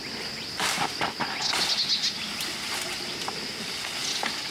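Sharp snaps and rustles of leafy tree branches being broken or cut for fodder, several in the first two seconds, over a steady high insect drone.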